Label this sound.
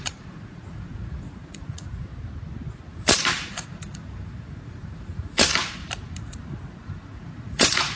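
air rifle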